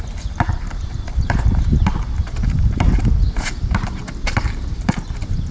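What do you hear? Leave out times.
A basketball being dribbled on an outdoor court.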